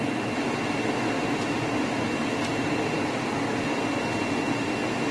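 A fan running with a steady whir and a faint high-pitched whine on top.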